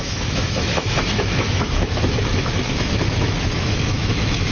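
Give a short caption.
JR Freight EF210 electric locomotive passing with a long train of loaded container wagons.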